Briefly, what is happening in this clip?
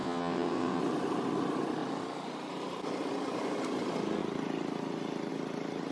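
Small engine of a portable drum concrete mixer running steadily under load while the drum turns, with some knocks and clicks on top.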